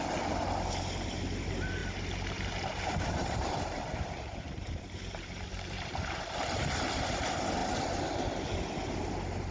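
Small waves breaking and washing up a pebble beach, swelling twice about seven seconds apart. Wind buffets the microphone briefly, and a steady low hum runs underneath.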